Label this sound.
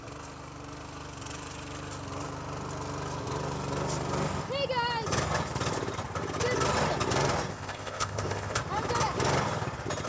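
go-kart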